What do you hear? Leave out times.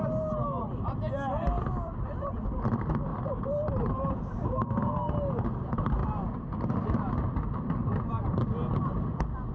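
Aerial fireworks going off in a continuous barrage of bangs and crackles over the chatter of a large crowd.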